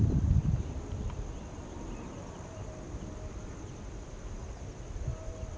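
Wind buffeting the microphone in a strong gust during the first second, then dying down to a light outdoor rush. A steady high insect buzz runs underneath throughout.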